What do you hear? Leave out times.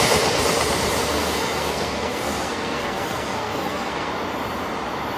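GBRf Class 66 diesel freight locomotive and its train of loaded ballast box wagons passing.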